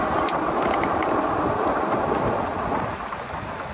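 Wind rushing over the microphone while riding a bike, a steady rumbling noise with a few faint clicks in the first second and a half.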